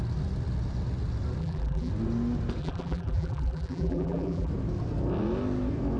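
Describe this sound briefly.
Several modified car engines running over a steady low rumble, with engine notes rising and falling again and again as cars rev and drive past.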